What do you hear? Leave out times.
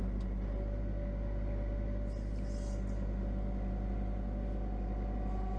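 Grapple truck's engine running under load, driving the hydraulic knuckle-boom loader as the boom unfolds and the grapple is swung over the box. Steady whining tones from the hydraulics shift and come and go as the controls are worked, over a constant low engine hum.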